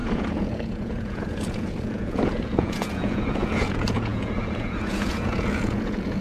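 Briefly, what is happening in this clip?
Bosch CX mid-drive motor of an e-mountain bike running under load on a trail climb.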